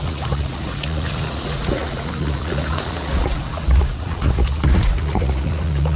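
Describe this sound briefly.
Steady low hum of a small boat's motor running.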